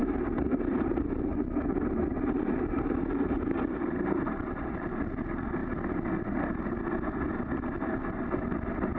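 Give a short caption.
Steady, muffled rushing of a dog sled gliding over snow behind a running four-dog husky team, with no let-up.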